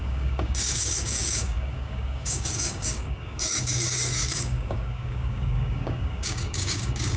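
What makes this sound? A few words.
servo motor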